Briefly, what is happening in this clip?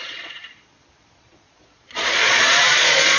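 Jeweller's flex-shaft rotary drill.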